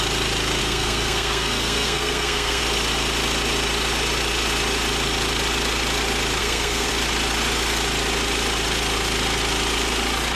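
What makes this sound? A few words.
sawmill engine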